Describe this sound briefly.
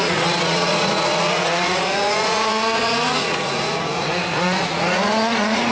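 Small two-stroke engines of several gas-powered 1/5-scale RC buggies revving up and down as they are driven hard, their pitches rising and falling over and over and overlapping one another.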